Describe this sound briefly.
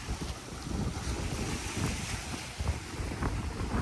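Small sea waves washing and splashing over a rocky shore, rising and falling as each one breaks, with wind gusting on the microphone in low rumbles.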